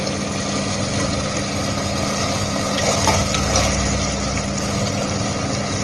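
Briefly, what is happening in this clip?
A metal spoon stirring thick goat meat pickle in an aluminium pressure-cooker pot.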